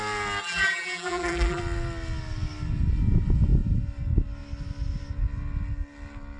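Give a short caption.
Radio-controlled aerobatic model plane in flight, its O.S. FS-155 Alpha single-cylinder four-stroke glow engine running with its original, louder propeller.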